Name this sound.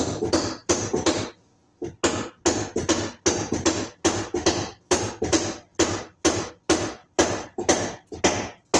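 hammer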